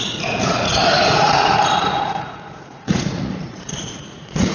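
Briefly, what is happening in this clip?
Futsal ball being kicked and bouncing on an indoor court floor: a string of thuds and knocks.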